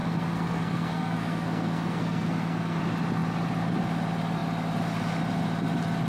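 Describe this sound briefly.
Fire truck's engine running steadily with a constant low drone, driving the pump that feeds the aerial ladder's water stream.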